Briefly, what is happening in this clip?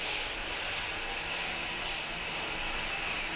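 Steady background hiss with faint, irregular light taps of a paintbrush dabbing acrylic paint onto paper in short, light strokes.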